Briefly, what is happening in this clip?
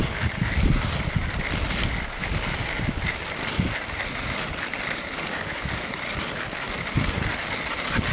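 Inline skate wheels rolling steadily over rough asphalt, a constant hiss, with wind buffeting the microphone in low rumbles.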